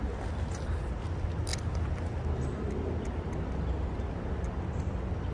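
Outdoor ambience by a creek: a steady low rumble with a few faint, scattered clicks.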